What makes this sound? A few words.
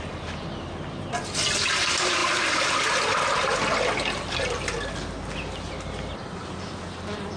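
water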